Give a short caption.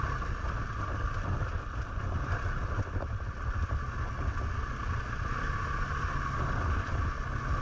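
KTM 350 EXC-F single-cylinder four-stroke enduro bike running and riding along a rough dirt track, with wind noise on the microphone as a steady low rumble.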